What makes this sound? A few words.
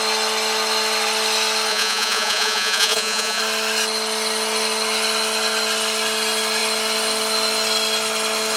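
mortiser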